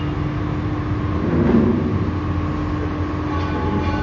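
Steady low rumble and hum of room noise in a hall, with one constant hum tone. About halfway through there is a brief, slightly louder low sound.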